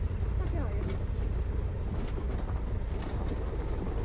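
Wind buffeting the motorcycle-mounted microphone over the low running of a dual-sport motorcycle rolling down a loose gravel track, with stones ticking and crunching under the tyres.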